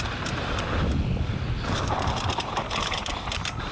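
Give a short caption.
Downhill mountain bike (Nicolai Nucleon 16) riding a rough track: tyres rumbling over dirt and rocks, with frequent sharp clicks and knocks. The rider puts the popping noises down to a faulty damper cartridge in the RockShox Zeb fork.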